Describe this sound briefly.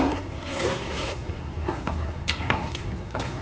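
Eating sounds.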